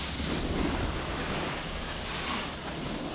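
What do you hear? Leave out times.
Wind rumbling on the microphone of a rider on an open chairlift.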